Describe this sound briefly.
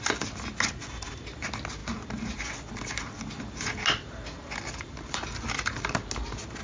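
Cardboard product box being worked open by hand: faint scattered scrapes, rustles and small clicks of paperboard.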